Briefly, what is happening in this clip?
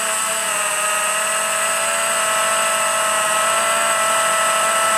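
FPV quadcopter's electric motors and propellers whining steadily in flight, the pitch wavering with throttle.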